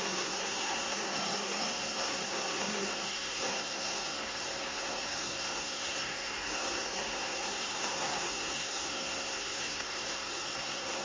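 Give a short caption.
Cordless drill running steadily, driving a drill bit held on the lathe's tool post to bore a grub-screw hole into a metal adaptor, with its motor pitch wavering slightly under the cutting load.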